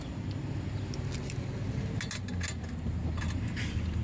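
Sharp metallic clinks as a snowmobile's secondary clutch is handled and fitted onto its shaft: one about one and a half seconds in, then a quick cluster around two seconds in. A steady low hum runs underneath.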